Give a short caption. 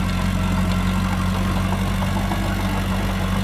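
Diesel engine of a heavy earthmoving machine running steadily.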